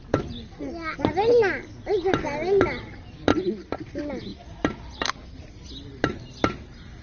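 Cleaver chopping goat meat on a wooden log chopping block: about nine sharp chops at irregular intervals.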